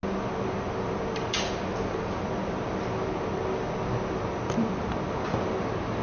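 Steady hum of room noise, like a fan or air conditioner, with one sharp click about one and a half seconds in and two fainter clicks near the end.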